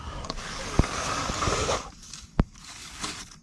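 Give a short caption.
Dry leaves and twigs crunching and crinkling in irregular bursts, with a few sharp snaps.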